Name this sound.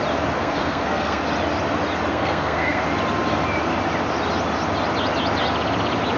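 outdoor ambience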